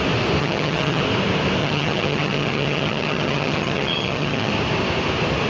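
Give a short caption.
Steady drone of a ferry's engines and ventilation on its enclosed car deck while the ship is underway, a constant low hum under dense machinery noise.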